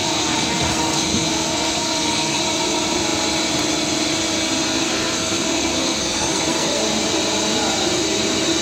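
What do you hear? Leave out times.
2006 Mazak Quick Turn Nexus 350M CNC lathe running: a steady mechanical whir over hiss, with a constant whine that does not change in pitch.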